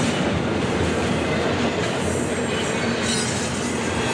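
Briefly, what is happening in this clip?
Double-stack intermodal train's well cars rolling past, a loud steady rumble of steel wheels on rail with clickety-clack over the joints. Brief high wheel squeals cut in a few times.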